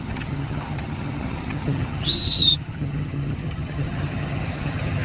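Wind rumbling on a phone microphone, with faint crunching steps on river stones and one short high whistle about two seconds in.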